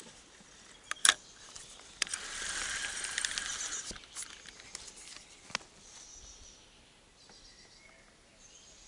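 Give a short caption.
Feeder tackle being handled just after a cast: scattered sharp clicks and knocks.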